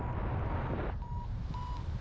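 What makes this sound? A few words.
variometer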